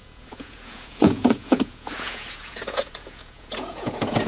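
A few sharp clicks and knocks in the cab of an Isuzu N75 truck about a second in, then near the end a building mechanical sound as the truck is switched on.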